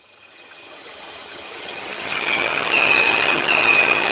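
Outdoor field ambience fading in from silence: a soft, even hiss with birds singing over it, first a fast high trill, then short chirps repeating from about two seconds in.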